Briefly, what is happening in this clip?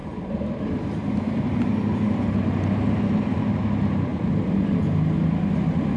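Interior of a NABI 40-SFW transit bus heard from the rear seats: the Cummins ISL9 diesel running under way, with the ZF Ecolife six-speed automatic transmission's whine making most of the noise.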